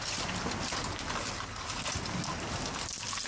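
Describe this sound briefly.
Mussel shells clicking and knocking irregularly as they are handled and packed into a mesh mussel sock, with a knife scraping on the wooden board.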